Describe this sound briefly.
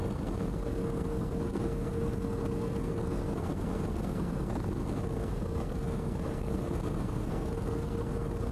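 Airliner cabin noise beside the wing: the jet engines and airflow make a steady, loud roar with one constant hum held over it, unchanging throughout.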